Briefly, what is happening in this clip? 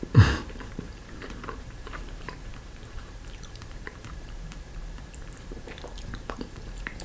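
Close mouth sounds of a person eating spoonfuls of soft gelatin: small wet smacks and clicks throughout.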